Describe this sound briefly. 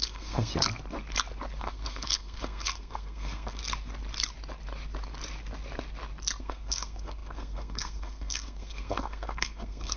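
Close-miked eating of raw marinated tiger prawns: wet biting, chewing, sucking and pulling at the prawn flesh and shell, a steady stream of sharp wet clicks and smacks.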